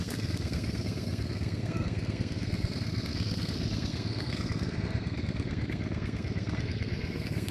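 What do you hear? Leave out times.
A steady engine hum that runs on without change.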